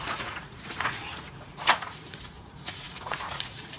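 Printer-paper template sheets rustling as they are handled and laid flat on a table: about five short rustles, the loudest about two seconds in.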